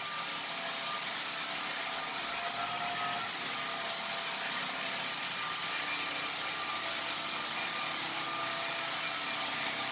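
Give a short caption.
Lägler Hummel drum floor sander running and sanding a rift-sawn red oak hardwood floor.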